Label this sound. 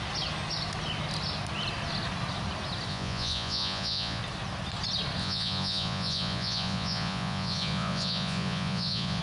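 birds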